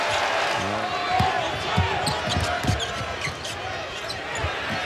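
Basketball dribbled on a hardwood court, a few bounces between about a second and a half and two and a half seconds in, over steady arena crowd noise.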